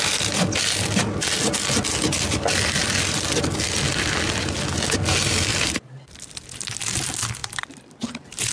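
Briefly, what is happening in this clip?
Hands squeezing and kneading slime: a dense run of small crackling, popping clicks as the slime is pressed and pulled.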